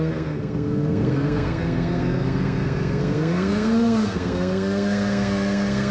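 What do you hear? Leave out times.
Two-stroke mountain snowmobile engine running under way.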